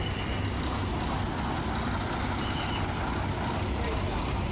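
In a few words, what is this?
bus engine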